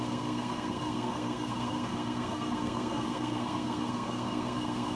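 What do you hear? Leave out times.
AMCO brake lathe running with a brake rotor spinning on the arbor, not cutting: a steady motor hum with a thin high whine.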